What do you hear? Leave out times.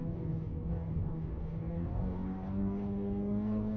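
Honda Civic FN2 Type-R's 2.0-litre four-cylinder engine, with a decat 4-2-1 header and custom muffler, heard from inside the cabin at track pace.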